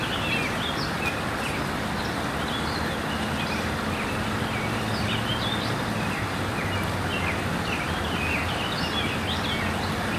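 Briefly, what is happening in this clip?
Small birds chirping over a steady rushing background noise.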